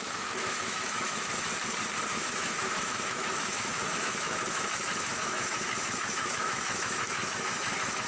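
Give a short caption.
Plastic grinding and washing machinery running steadily: a continuous mechanical drone with a constant high whine.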